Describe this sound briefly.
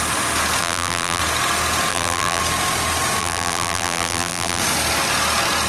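Tractor-powered wheat thresher running steadily while threshing: the tractor engine drives it through a shaft, with an even low pulse under the whir of the drum and belts.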